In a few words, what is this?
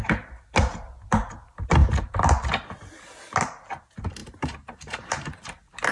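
pop-it toy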